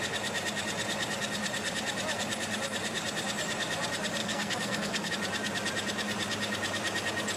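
A motor running steadily, with a fast, even rattle over a constant hum.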